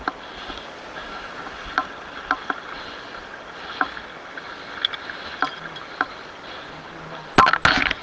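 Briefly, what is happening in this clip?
Sharp knocks and bumps of a hand-held or body-worn camera being jostled as its wearer moves, about a dozen spread irregularly.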